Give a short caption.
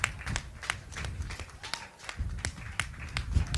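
Scattered clapping from a few spectators: sharp, irregular claps over a low rumble.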